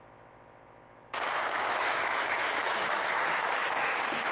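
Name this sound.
applause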